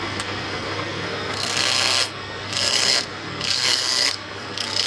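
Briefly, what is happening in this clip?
Wood lathe motor humming steadily.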